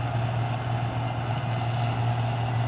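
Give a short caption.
Rice combine harvester running steadily as it cuts and threshes paddy: a steady, unbroken low engine hum with a faint higher whine from the machinery.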